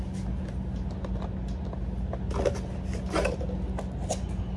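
Hands handling cardboard packaging: a few short rustles and light knocks, mostly in the second half, over a steady low hum.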